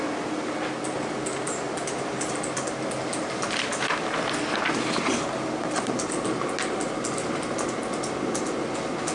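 Typing on a computer keyboard: irregular key clicks that come thickest in the middle, over a steady low room hum.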